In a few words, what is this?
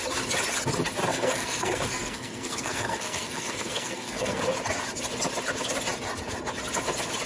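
whisk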